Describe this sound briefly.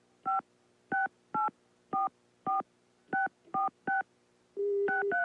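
Touch-tone telephone keypad being dialed: a quick run of about a dozen short two-tone beeps.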